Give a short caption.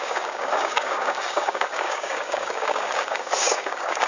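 A wheeled case being dragged across gravel: a continuous rough scraping rattle full of small ticks.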